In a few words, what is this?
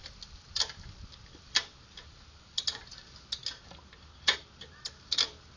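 clicks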